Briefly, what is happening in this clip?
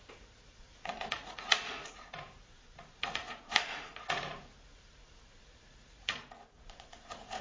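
Chef's knife slicing an onion on a glass cutting board: runs of sharp clicks and taps as the blade strikes the glass.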